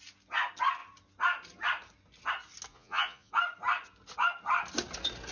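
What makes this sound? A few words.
dog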